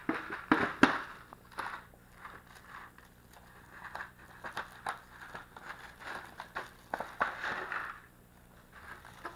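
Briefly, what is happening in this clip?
Puppies playing with toys and a blanket on a rug and wooden floor: faint, irregular rustling, scraping and clicking from paws, claws and toys being tugged and chewed, in short scattered bursts.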